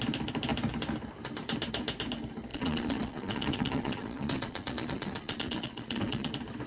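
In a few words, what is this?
spinning wheel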